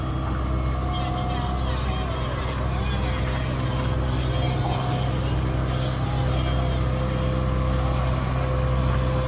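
Diesel engine of a trailer-mounted hydraulic spool running steadily, with a faint steady whine over its low hum, as the spool winds on flexible drop pipe.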